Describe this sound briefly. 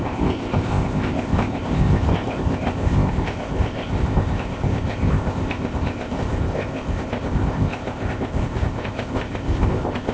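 Freight wagons of a long goods train rolling past, wheels running on the rails in a steady, loud rumble.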